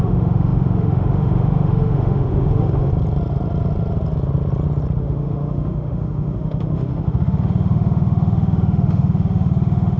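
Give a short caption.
Motorcycle engine running while climbing a rough mountain road.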